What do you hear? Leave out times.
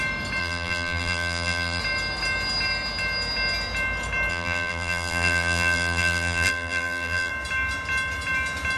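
Railroad warning bell ringing steadily, a rapid repeating bell tone, over the low rumble of a Metrolink commuter train's diesel locomotive arriving at the station.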